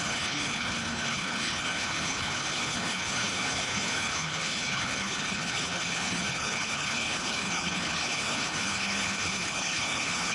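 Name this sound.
jet engine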